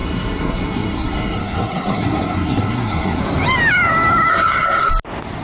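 A pet animal's long, high-pitched call, sliding down at first and then held on one note for about a second and a half, over steady background noise. It ends in a sharp click and the sound cuts off abruptly.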